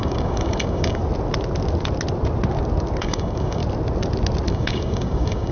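Campfire crackling: scattered sharp pops and snaps, two louder ones in the middle, over a steady low rush of wind.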